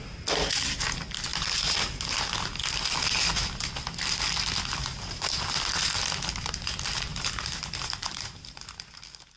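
Clear plastic bags of diamond-painting drills crinkling and crackling as they are handled. The crackling fades out near the end.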